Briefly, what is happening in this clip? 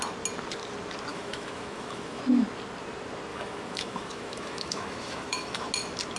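Chopsticks clicking and tapping against a noodle bowl at irregular intervals while someone eats noodles.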